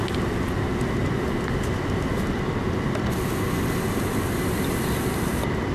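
Steady low room rumble, like building ventilation, with a soft hiss about halfway through and a couple of faint ticks.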